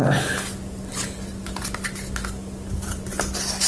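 Empty cardboard toilet-paper tubes being squeezed and pushed inside one another: faint scattered scrapes and crinkles of the cardboard as an eleventh tube is forced into a tight stack of ten.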